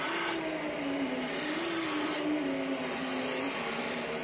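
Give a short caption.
Wood lathe running while a hand-held gouge cuts a spinning wooden blank: a motor hum that slowly rises and falls in pitch under the rough hiss of the cut, which swells and fades as the tool is worked along the piece.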